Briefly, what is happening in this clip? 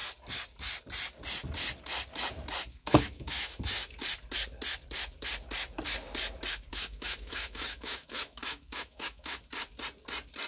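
A hand brush scrubbing back and forth over a wet, rusty metal plate in quick strokes.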